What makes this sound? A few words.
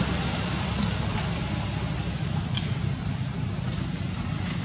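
rustling leaves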